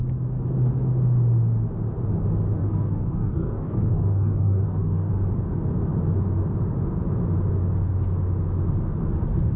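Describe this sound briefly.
A 10th-gen Honda Civic Si's turbocharged four-cylinder running at steady revs through its aftermarket cat-back exhaust while driving.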